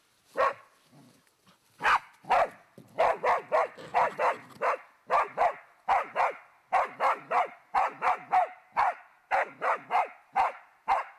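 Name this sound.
dog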